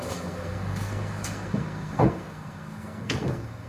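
A person's footsteps and light knocks and scuffs of gear being handled on a small plastic boat, a few separate knocks with the strongest about halfway through, over a steady low hum.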